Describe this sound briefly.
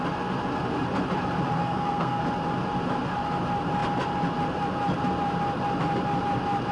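Rail vehicle running along the track: steady engine and wheel-on-rail running noise with a constant whine throughout.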